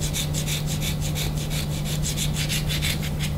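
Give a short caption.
Knife scraping reed cane held on a reed-making easel, profiling (thinning) the cane for a tenor krummhorn reed.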